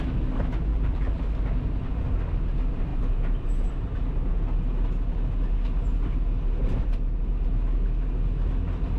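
Steady low rumble of a vehicle driving on a wet road, heard from inside the cab, with heavy rain on the windshield and the wipers sweeping.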